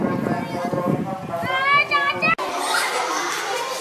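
Chatter of a crowd of schoolchildren, with one high child's voice calling out with rising and falling pitch about two seconds in. The sound cuts off abruptly at a break and gives way to a softer murmur of voices in a larger space.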